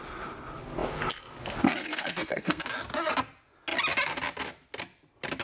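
Rustling and clicking handling noise that runs for about three and a half seconds, followed by short bursts of clatter about three and a half and four and a half seconds in and near the end.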